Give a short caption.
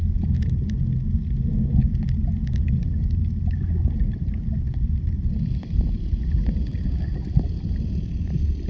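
Underwater sound picked up by a submerged camera: a low, steady rumble of moving water with scattered faint clicks.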